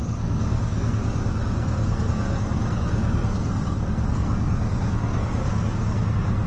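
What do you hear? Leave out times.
Scania R500 V8 diesel with open, straight exhaust pipes running under way, heard from inside the cab.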